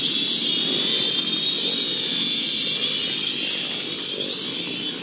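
Dirt bike engine running steadily: a rough low chug under a high, wavering engine whine, slowly growing quieter.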